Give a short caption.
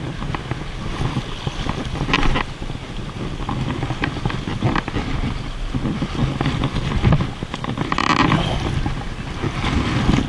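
Shallow stream water rushing and splashing around a wading angler's legs, with wind rumbling on the microphone.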